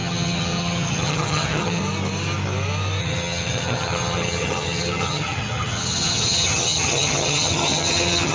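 Haunted-house din: a chainsaw engine revving and scare actors yelling, their pitches rising and falling, over a steady low hum from the effects soundtrack.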